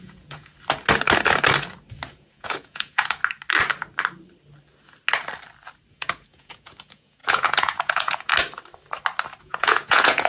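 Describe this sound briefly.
Kinder Joy egg being unwrapped by hand: its foil wrapper crinkles and tears in short bursts, with small clicks and taps as the plastic capsule is handled and its seal peeled back.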